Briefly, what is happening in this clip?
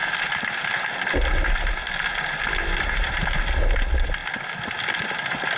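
Underwater sound picked up through a submerged camera: a steady mechanical whine made of several fixed tones.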